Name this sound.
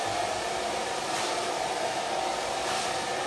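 hair dryer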